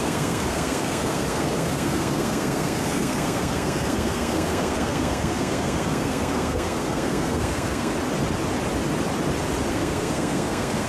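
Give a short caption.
Rough sea surf breaking on a beach.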